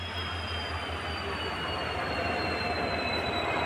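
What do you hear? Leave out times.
Train running in along the platform: a steady loud rumble of locomotive and wheels, with high thin squeals that slowly fall in pitch.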